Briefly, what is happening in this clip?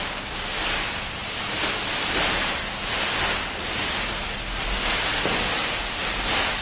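Large sheets of clear plastic sheeting rustling and crinkling as they billow.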